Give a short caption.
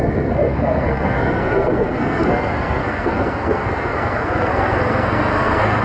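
Triumph Bonneville T100's parallel-twin engine running steadily as the motorcycle rides along, with wind rushing over the microphone.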